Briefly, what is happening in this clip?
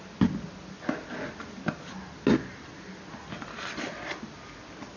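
Hands unpacking a small cardboard box and lifting out plastic resin bottles: soft rustling of cardboard and paper with a few sharp knocks and clicks.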